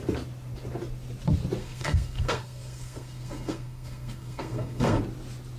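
Two kittens wrestling on a soft mat: soft thumps and scuffles of their bodies and paws, a few light knocks with the loudest about four and a half seconds in, over a low steady hum.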